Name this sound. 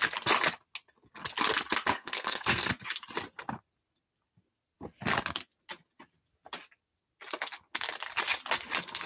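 card pack wrapper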